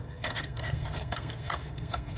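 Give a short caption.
Scattered light clicks and knocks of handling and movement as a phone camera is carried about, over a steady low hum.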